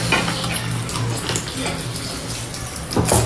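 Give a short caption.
Eating sounds: scattered soft clicks and clinks of dishes as food is taken and chewed.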